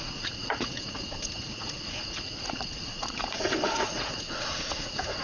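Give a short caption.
Steady chorus of night insects, a constant high trilling, with a few soft clicks and rustles of chicken being handled and eaten.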